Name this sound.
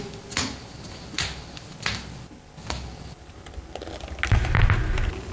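taps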